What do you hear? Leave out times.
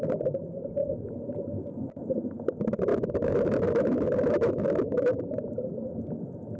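Muffled underwater sound through a camera housing.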